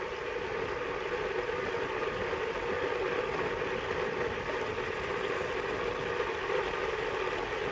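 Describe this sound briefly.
Steady rush of wind and road noise on a bike-mounted camera's microphone as a bicycle descends at about 28 mph.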